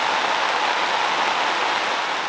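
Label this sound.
rain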